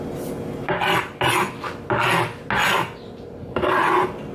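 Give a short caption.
Chef's knife chopping fresh herbs on a plastic cutting board.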